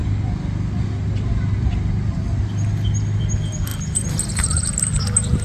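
A steady low engine drone, with faint bird chirps about two and a half to four and a half seconds in.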